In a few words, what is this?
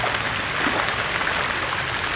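rain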